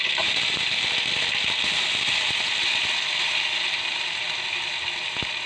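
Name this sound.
frying food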